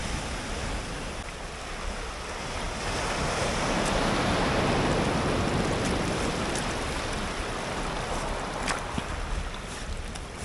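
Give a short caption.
Small waves breaking and washing up a sand-and-pebble beach.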